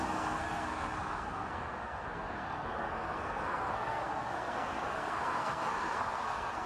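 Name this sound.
traffic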